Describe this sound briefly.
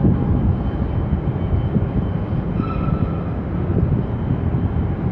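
Wind buffeting the phone's microphone at the harbour edge: an irregular, gusty low rumble.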